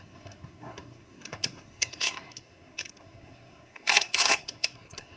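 Handling noise: scattered light clicks and taps, with a quicker run of them about three and a half seconds in.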